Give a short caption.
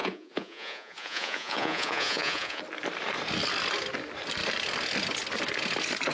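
Mountain bike riding down loose volcanic rock.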